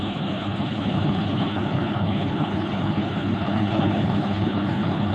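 Yanmar YH850 rice combine harvester's diesel engine running steadily under load while the machine cuts and threshes standing rice, a constant low drone with the threshing mechanism's noise over it.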